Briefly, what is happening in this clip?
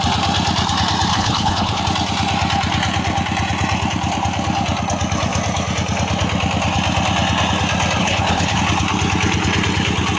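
Sifang single-cylinder diesel engine driving a vertical irrigation pump being started: a rising whir.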